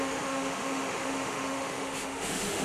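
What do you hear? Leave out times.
Citizen A20VII CNC Swiss-type lathe running while it machines a 303 stainless steel part: a steady mechanical whirr with a regular pulsing hum.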